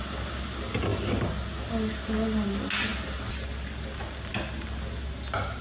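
Liquid poured over hot rice in a pot with a faint sizzle, then sharp clinks as a glass lid is set on the pot, the loudest about halfway through, followed by a couple of lighter knocks.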